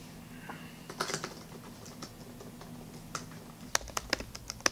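Typing on a laptop keyboard: a few scattered key clicks, then a quick run of key taps from about four seconds in.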